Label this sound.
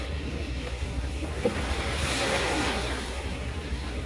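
waves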